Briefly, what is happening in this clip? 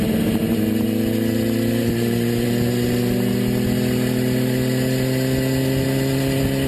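BMW S1000RR inline-four sport-bike engine at speed on track, its pitch climbing through the revs and dropping back at gear changes several times, over steady wind rush.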